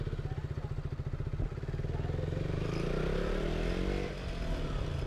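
KTM Duke 200's single-cylinder engine running at low speed with a steady pulsing note, then revving up as the bike accelerates from a little after a second in, its pitch rising. The note dips briefly near the end and then picks up again.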